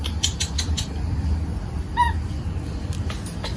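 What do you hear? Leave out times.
Baby macaques wrestling, giving a few brief high squeaks.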